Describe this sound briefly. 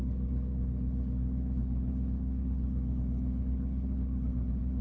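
Lamborghini Urus S twin-turbo V8 idling steadily with a low, even hum.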